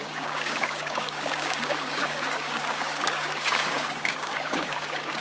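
River current rushing and lapping around a drift boat's hull: a steady splashy hiss full of small trickles and splashes.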